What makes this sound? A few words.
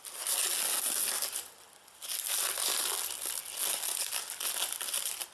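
plastic wrap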